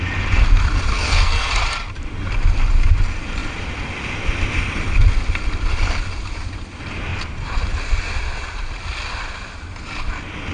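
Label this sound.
skis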